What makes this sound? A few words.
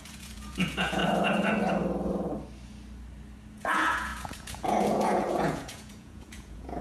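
dog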